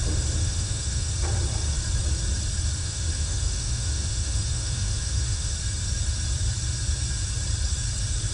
Cerro Sombrero, Región de Magallanes y de la Antártica Chilena, Chile - storm log - gas meter box
gas meter box, wind (outside) SW 19 km/h
Cerro Sombrero was founded in 1958 as a residential and services centre for the national Petroleum Company (ENAP) in Tierra del Fuego.